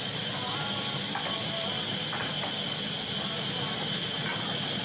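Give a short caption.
Sawmill band saw running, a loud, steady high hiss, with a few faint knocks.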